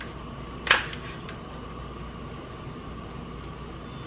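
A sharp plastic click about a second in, with a few lighter taps, as a black pepper shaker is opened and shaken over the pan, over a steady background hum.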